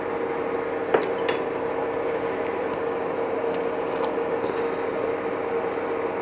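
Soup simmering and being stirred with a wooden spatula in a pan on an induction cooktop, over the cooktop's steady hum. There is a light knock about half a second in.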